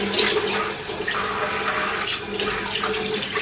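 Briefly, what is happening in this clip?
Bathroom tap running into a washbasin, with uneven splashing as water is scooped up to wash the face.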